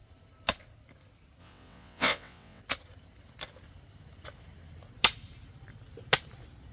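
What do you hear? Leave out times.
Hand hoe chopping into dry, stony soil.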